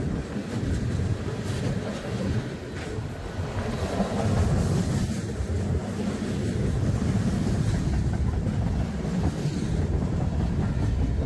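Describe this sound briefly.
A train rolling past with a steady rumble, its wheels clicking over the rail joints at irregular intervals.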